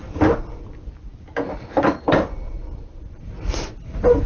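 Kitchen drawer being opened and rummaged through for a spatula: a handful of short knocks and utensil clatters, with a brief hiss near the end.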